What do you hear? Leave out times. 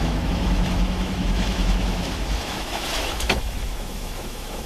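Small boat's motor running slowly, with wind rumbling on the microphone and water around the hull.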